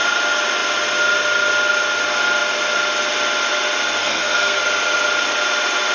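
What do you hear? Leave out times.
Milling machine running a small end mill that cuts a shallow slot across the threads of a threaded air-rifle part, only as deep as the threads. It makes a steady high-pitched whine over a hiss.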